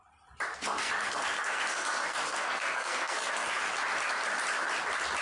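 Audience applauding, breaking out suddenly about half a second in and holding steady.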